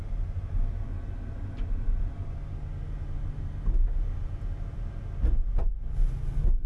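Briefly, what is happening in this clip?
Timber truck engine running while the loader crane's hydraulics work: a steady low rumble.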